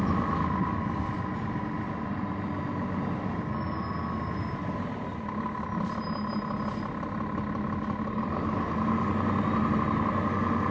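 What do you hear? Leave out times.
Cummins ISL9 diesel engine of a 2011 NABI 40-foot transit bus, heard on board with the air conditioning off, running under way with a steady whine.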